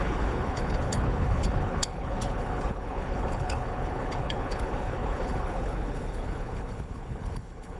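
Steady low rumble with a few light, short clicks scattered through it as a brake disc is handled and lined up on its hub.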